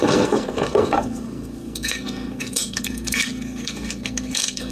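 Shotgun shells clicking and rattling as they are pushed by hand, one at a time, into a polymer 4x4 belt shell carrier with coiled-spring retainers: a series of sharp clicks mixed with handling sounds.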